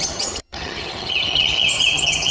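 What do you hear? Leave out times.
Songbirds singing over outdoor background hiss. A short descending phrase opens.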